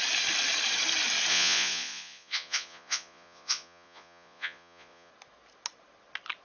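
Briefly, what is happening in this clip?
Water gushing steadily from an outdoor tap and splashing onto the ground.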